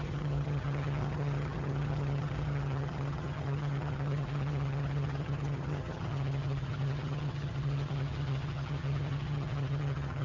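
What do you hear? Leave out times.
Yuneec Q500+ quadcopter drone's motors and propellers running with a steady loud hum and rushing noise.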